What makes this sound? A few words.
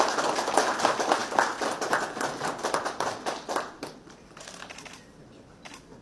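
applause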